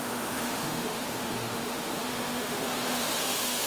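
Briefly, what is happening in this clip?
Muffin-pan cleaning machine running: a loud, steady rushing noise over a motor hum.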